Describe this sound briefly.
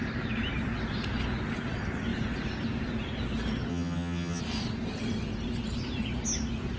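Outdoor ambience: a steady low background rumble with faint bird chirps scattered throughout.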